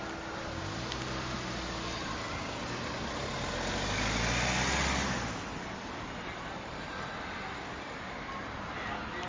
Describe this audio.
20211010 PlaçaCentreCivicParc Humans Traffic Nature Pleasant
Urban Ambience Recording at the square in front of the Baró de Viver Centre Cívic, by the playpark, Barcelona, October 2021. Using a Zoom H-1 Recorder.
Humans, Nature, Pleasant, Traffic